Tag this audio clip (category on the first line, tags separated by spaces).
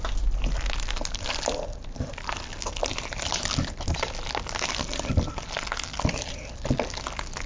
Sound effects > Objects / House appliances
flesh goop goopy gore gross slime sloppy slosh squish water wet